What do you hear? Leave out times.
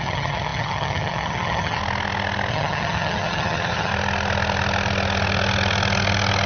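MD 500-series turbine helicopter approaching and landing.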